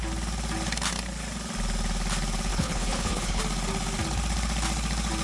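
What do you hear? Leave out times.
Briggs & Stratton LO206 single-cylinder four-stroke kart engine running on a dyno during break-in, a steady low rumble with a rapid firing pulse. Its revs shift under the throttle.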